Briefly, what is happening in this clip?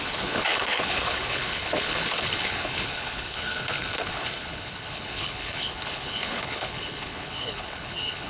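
Irregular rustling, scraping and light knocks from hand work among plants and soil, over a steady high-pitched whine.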